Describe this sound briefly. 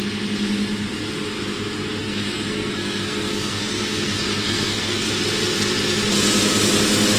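Krone BiG M 420 self-propelled mower's engine running steadily under load while mowing grass, a deep even drone. Its tone and level shift abruptly a few times.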